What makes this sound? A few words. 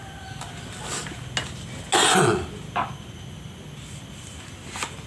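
cough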